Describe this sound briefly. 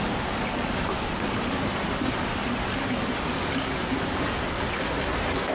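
Tap water running steadily from a spray faucet into a sink while raw chickens are rinsed, with small clicks and knocks of handling.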